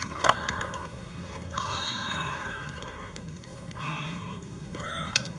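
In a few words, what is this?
cat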